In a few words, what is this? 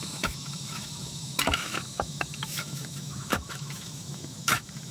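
knocking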